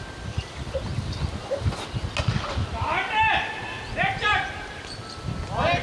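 A cricket bat strikes the ball with a single sharp crack about two seconds in. Players' shouted calls follow.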